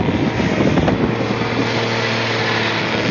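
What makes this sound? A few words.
snow plow truck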